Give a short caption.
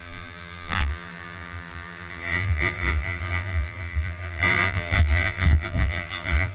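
Arctic Cat snowmobile engine running at low speed, with two short revs.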